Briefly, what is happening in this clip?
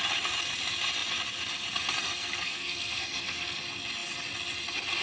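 Arc of an E6010 stick electrode laying a root pass on pipe: a steady crackling hiss.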